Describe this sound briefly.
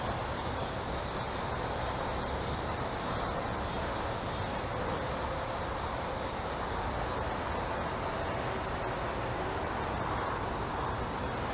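Outdoor background noise.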